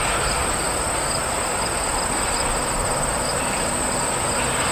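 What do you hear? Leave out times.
Insects calling steadily.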